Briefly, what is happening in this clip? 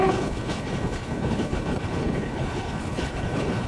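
Train running along the track, a steady rumble and clatter heard from a carriage window.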